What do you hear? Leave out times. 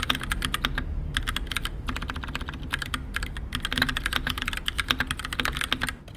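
Fast continuous typing on a Keychron K6 65% mechanical keyboard with Keychron Brown tactile switches, a dense run of key clacks. For the first part the board has O-rings fitted to damp the bottoming out.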